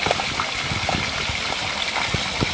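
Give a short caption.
A small rocky mountain stream rushing and splashing over stones: a steady rush of water with scattered sharper splashes.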